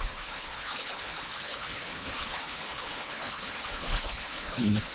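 Night insect chorus: a steady high trill that swells and fades about twice a second, with a second, higher pulsing call above it, over a faint even hiss.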